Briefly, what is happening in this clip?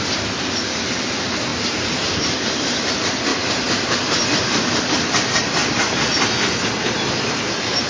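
Double-stack container cars of a Union Pacific freight train rolling past: a steady rumble of steel wheels on rail with rhythmic clicking over the rail joints.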